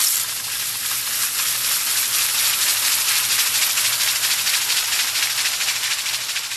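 A steady hiss of noise that starts with a short, sharper burst just after the beginning and holds, then fades out at the very end.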